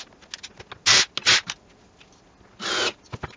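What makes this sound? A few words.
handling noise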